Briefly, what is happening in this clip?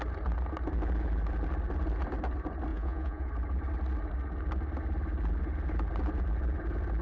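Vehicle engine running steadily under a heavy low rumble of wind and road noise as it drives along a rough dirt track, with occasional sharp knocks and rattles.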